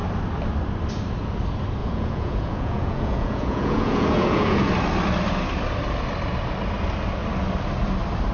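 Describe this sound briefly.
City street traffic at an intersection: idling and passing cars.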